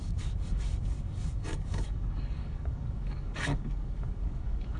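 Steady low rumble of a moving car heard from inside the cabin, with several short rustling and scraping noises close to the phone's microphone, the loudest a little over three and a half seconds in.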